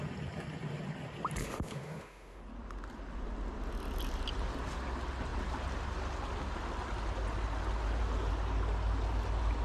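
Creek water running steadily. Two sharp knocks come just under one and a half seconds in, before the flow takes over.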